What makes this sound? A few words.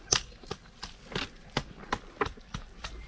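clicks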